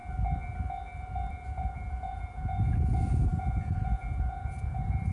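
Railway level-crossing alarm ringing steadily at about two strikes a second over a low rumble that swells about two and a half seconds in. The ringing cuts off suddenly near the end.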